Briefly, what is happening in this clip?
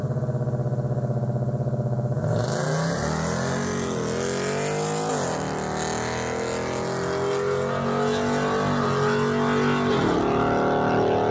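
Naturally aspirated Hemi V8 of a long-bed RAM pickup idling at the drag strip starting line.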